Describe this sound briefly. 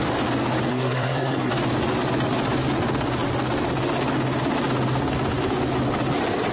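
Military helicopter hovering low, its rotor and engines making a loud, steady noise.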